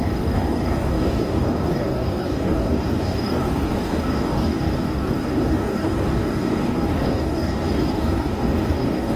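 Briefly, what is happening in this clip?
Helicopter cabin noise in flight: a steady, loud drone of rotor and engine with thin, constant high whines over it.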